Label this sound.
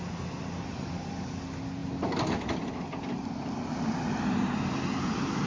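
excavator engine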